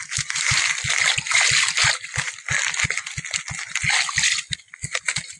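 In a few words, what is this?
water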